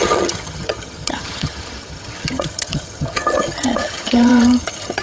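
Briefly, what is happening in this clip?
A utensil stirring and scraping in a cooking pot, with a few sharp clicks of metal on metal and faint sizzling from the food.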